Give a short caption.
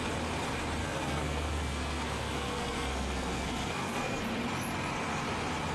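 Mercedes-Benz diesel bus engine running steadily.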